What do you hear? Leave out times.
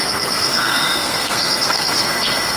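Outdoor insect chorus.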